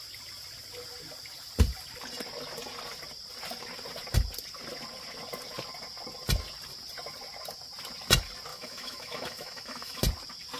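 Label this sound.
thuds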